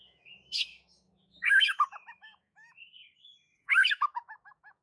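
Male white-rumped shama (murai batu) singing in full voice: loud, varied whistled phrases a couple of seconds apart. The later two phrases each end in a quick run of short, repeated notes.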